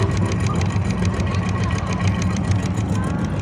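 Rapid, even mechanical clicking, about eight clicks a second, fading out near the end, over a steady low hum.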